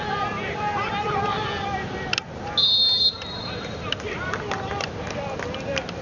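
A referee's whistle blows one short, shrill blast about three seconds in, over spectators' voices.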